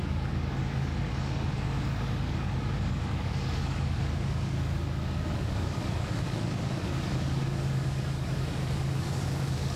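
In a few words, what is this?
train horn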